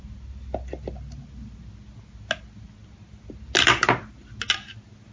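Metal tongs clicking and clattering against a hard plastic cup: a few faint ticks, a single sharp click, then a loud cluster of clicks about four seconds in.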